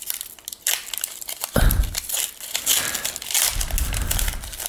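Foil Pokémon booster pack wrapper crinkling and crackling in the hands as it is opened, with louder spells about two seconds in and again near four seconds.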